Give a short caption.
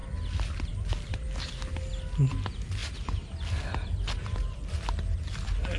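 Footsteps on dry straw and grass, with irregular small crunches and rustles over a steady low rumble.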